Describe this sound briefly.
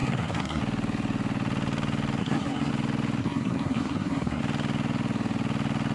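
DIY miniature power tiller running steadily as its iron cage wheels drive a small plough through sand.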